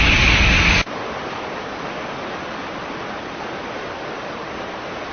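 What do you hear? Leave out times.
Rushing muddy floodwater.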